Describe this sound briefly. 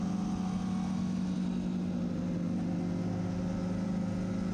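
Sport motorcycle's engine running at road speed, heard from the bike itself.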